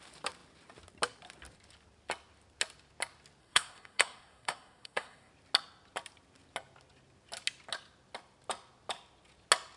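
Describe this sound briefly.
Hatchet chopping along a thin sapling pole, knocking off its branches.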